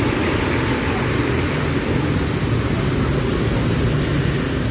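A stationary coach bus's diesel engine idling with a steady low drone, over an even hiss of traffic on a wet road.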